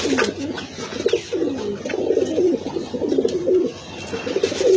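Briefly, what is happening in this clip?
A flock of domestic high-flyer pigeons cooing continuously, many coos overlapping, with a few sharp knocks.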